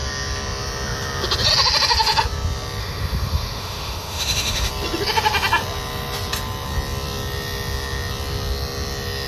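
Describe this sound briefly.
Corded electric livestock clippers humming steadily while clipping a Nigerian dwarf doe's hindquarters.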